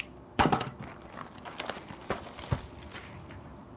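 Cardboard box of trading-card packs handled on a table: a cluster of sharp knocks a little over half a second in, then scattered taps and light rustling.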